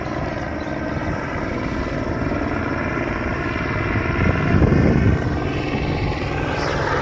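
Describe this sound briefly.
Helicopter flying overhead as it comes in to land, its rotor and engine running steadily.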